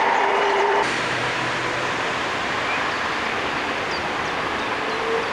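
A louder rail-vehicle sound with a steady humming tone cuts off abruptly about half a second in. It gives way to a steady outdoor hiss with a few faint bird chirps.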